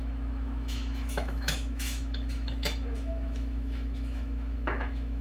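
Metal spoon scraping and clinking against a glass jar and the frying pan while thick chili garlic oil is spooned into the jar: a handful of short, irregular clicks and scrapes over a steady low hum.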